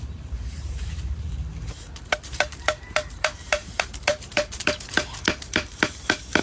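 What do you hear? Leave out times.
Wooden stake being driven into the ground with a wooden club.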